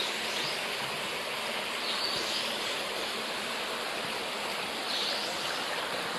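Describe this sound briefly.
Small, shallow stream running over gravel with a steady babbling hiss.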